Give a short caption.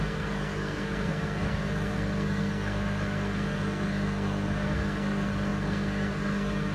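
Bosch WAT28370GB front-loading washing machine on its intermediate spin.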